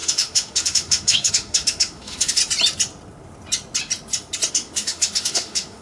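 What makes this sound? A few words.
bird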